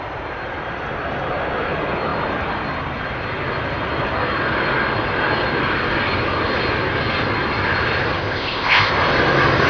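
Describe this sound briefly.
Boeing 767-300ER airliner on final approach flying low overhead.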